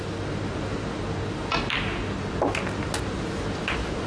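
Snooker balls clicking: two sharp clacks close together just under two seconds in, then a few lighter clicks as balls knock into one another near the end, over a faint steady room hush.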